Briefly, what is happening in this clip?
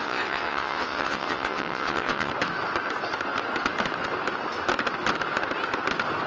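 Fireworks display: a dense, unbroken barrage of bangs and crackles from aerial shells bursting overhead.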